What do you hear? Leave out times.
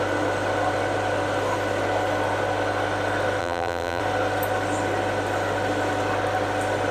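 Metal-turning lathe running at steady speed, a constant hum with a steady whine above it, while it takes a very light finishing cut on a shaft to bring it to a sliding fit.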